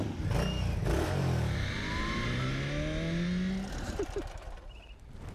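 Motorcycle engine accelerating, its pitch climbing steadily for about three seconds before fading away.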